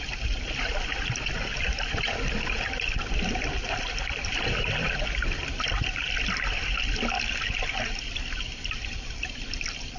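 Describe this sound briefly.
Muffled water noise heard from under the surface: a faint steady hiss with bubbling and gurgling, broken by a few short, louder swishes of water movement.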